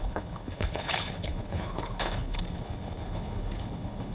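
Handling noise: a scatter of light clicks and taps, with a short rustle about a second in, mostly in the first two and a half seconds, over a low steady hum.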